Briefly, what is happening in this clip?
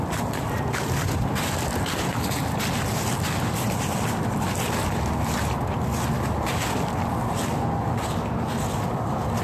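Footsteps of people walking: a string of irregular steps over a faint steady background.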